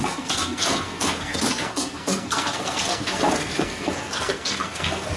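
Adult pigs eating wet slop of bread and food scraps from a trough: a dense, irregular run of wet smacking and slurping.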